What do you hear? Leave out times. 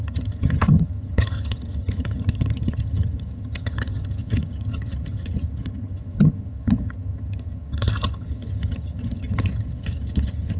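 Hands crushing dried chunks of re-formed gym chalk in a bowl of chalk powder: soft crumbling with scattered crunches, and two sharp snaps as harder pieces break.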